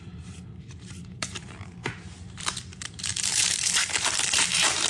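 Foil trading-card pack wrapper crinkling and tearing as it is opened, a dense crackle of about two seconds after a few light handling clicks.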